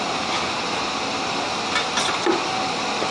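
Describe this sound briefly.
A few light metal clinks and taps as a hot steel bar is moved across an anvil.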